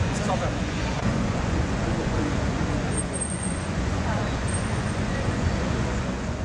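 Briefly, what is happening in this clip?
Busy street ambience.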